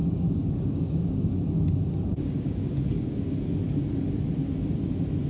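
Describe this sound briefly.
Steady cabin noise of an Airbus A320 on approach, heard from inside the passenger cabin: the engines and the air rushing past the fuselage make a low, even noise that doesn't change.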